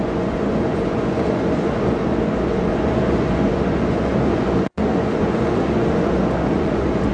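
Steady hum and hiss of room noise, with the sound cutting out completely for a split second about four and a half seconds in.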